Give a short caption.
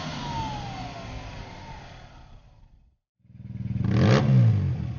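Yamaha TMax 560's parallel-twin engine revved from idle in short blips, each rising and falling. A few softer revs come first.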